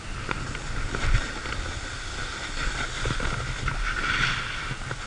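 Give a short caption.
Snowboard sliding through snow, a steady rushing with a low rumble and wind buffeting the camera's microphone.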